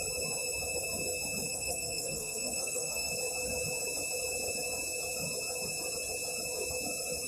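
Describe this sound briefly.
Candy front-loading washing machine tumbling an over-sudsed load: a steady motor hum with an even tone, over the irregular slosh of water and foam in the drum.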